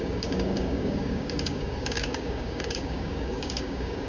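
Small clusters of light, sharp clicks, about six groups spread irregularly, over a low steady hum.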